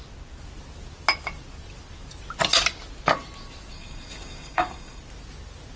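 Kitchen utensils clinking and knocking against a glass bowl and drinking glass: four separate sharp clinks, the loudest a quick double knock about two and a half seconds in, and one with a brief glassy ring.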